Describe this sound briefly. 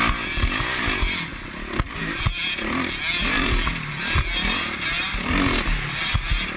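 Dirt bike engine revving up and down as it is ridden along a rough dirt trail, the pitch rising and falling with the throttle.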